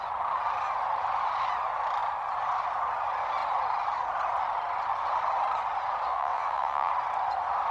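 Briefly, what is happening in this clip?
A large flock of sandhill cranes calling together, a dense steady chorus with no break.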